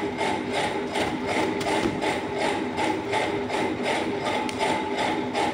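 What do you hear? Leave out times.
Steady machine noise: a constant hum with a fast, even rattle.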